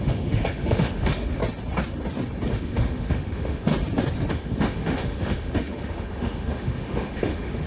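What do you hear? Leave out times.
Passenger train running over rail joints and pointwork: an irregular clatter of wheel clicks and knocks over a steady rumble, heard from an open coach doorway.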